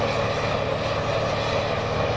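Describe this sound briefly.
John Deere 8R tractor's diesel engine running steadily under load while pulling a field cultivator through the soil, a constant low hum.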